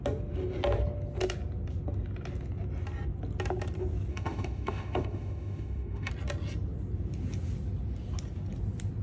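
Handling noise of a small plastic QR code display stand and its USB cable being moved about and set on a wooden desk: scattered clicks and light knocks, with one sharp knock a little over half a second in.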